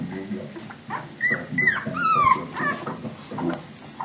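Young puppies whining and squealing. From about one and a half seconds in comes a run of high squeals that fall in pitch, the loudest just before halfway.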